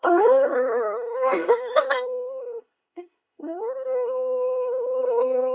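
A man's and a girl's voices singing a long held note together, sliding up into it and holding it for over two seconds, then a second time in the same way.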